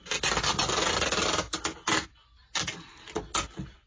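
Green packing tape pulled off its roll in one long rasping stretch of about a second and a half, then several short rubbing strokes as the tape is smoothed down onto the cardboard box.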